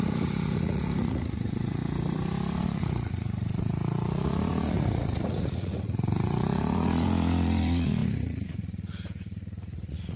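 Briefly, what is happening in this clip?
Engine of a homemade two-wheel-drive motorcycle running under load as it pushes through soft sand.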